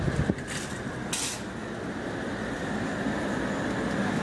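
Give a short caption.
Propane-fired drum chile roaster running with a steady rushing burner noise, growing louder as it is approached, while it roasts green chiles.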